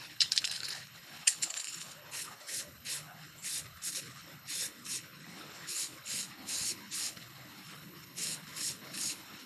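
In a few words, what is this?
spray can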